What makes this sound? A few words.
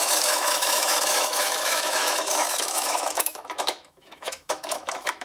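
toy truck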